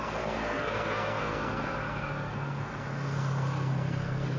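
A motor engine running with a steady low hum, growing louder about three seconds in.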